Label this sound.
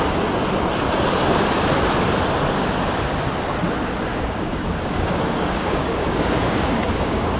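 sea waves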